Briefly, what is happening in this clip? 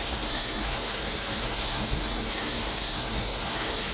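WashTec SoftCare 2 Pro gantry car wash at work.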